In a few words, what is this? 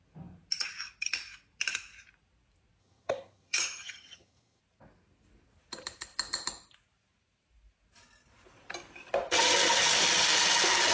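hand mixer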